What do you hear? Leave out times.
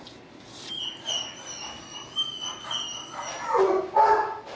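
Dogs barking and yipping.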